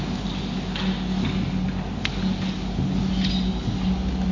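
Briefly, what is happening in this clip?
A marker writing on a whiteboard, heard as a few faint taps and scratches, over a steady low electrical or ventilation hum in the room.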